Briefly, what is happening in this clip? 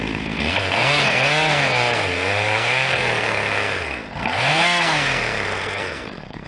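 Two-stroke chainsaw cutting, its engine revving up and dropping back again and again.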